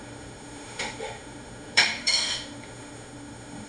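Small glass clinks while olives are taken from a glass olive jar for a martini garnish: a light clink about a second in, then a sharper clink with a short rattle about two seconds in.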